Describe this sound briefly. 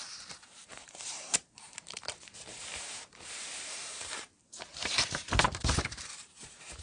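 Paper being handled on a notebook page: irregular tearing, rustling and rubbing as collage paper pieces are torn, laid down and pressed flat.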